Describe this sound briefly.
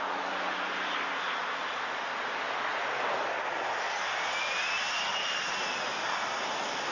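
Boeing 737 airliner's CFM56 jet engines during touchdown and landing roll, a loud, steady jet rush.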